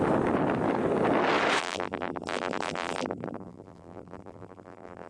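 Wind buffeting the microphone inside a moving car, with a few harsher gusts. The noise falls away sharply a little before three and a half seconds in, leaving a quieter rush of travel noise.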